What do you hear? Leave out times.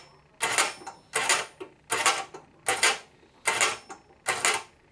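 The dual clockwork spring motor of a Marx #21 tinplate windup diesel locomotive (two Marx riser-gear motors spliced together) being wound by hand.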